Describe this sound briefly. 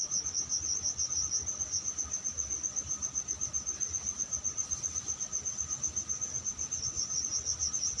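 Cricket chirping in a steady, fast-pulsing high trill that dips briefly late on.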